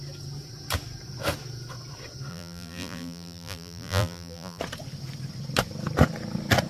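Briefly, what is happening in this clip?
Insects chirring steadily at a high pitch.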